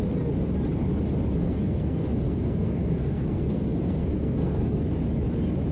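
Airbus A320 passenger cabin during climb-out after takeoff: the jet engines make a loud, steady, low drone with no change in level.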